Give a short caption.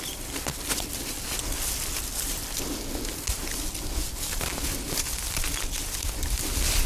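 Pruning shears snipping back juniper branches.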